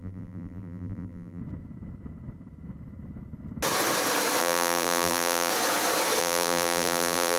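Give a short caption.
Steady jet engine noise on a carrier flight deck.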